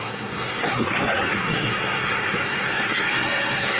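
Steady rushing of a fast, swollen, silt-laden river, with a couple of brief bumps about a second in.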